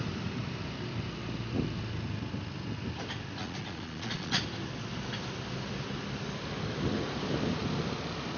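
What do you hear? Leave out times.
Steady rumble of a vehicle travelling along a road.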